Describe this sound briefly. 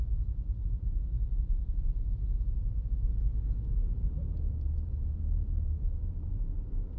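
Inside the cabin of an Audi A6 3.0 TDI quattro with its turbodiesel V6, driving slowly at about 10 to 40 km/h: a steady low rumble of engine and tyres on the road, with a few short clicks.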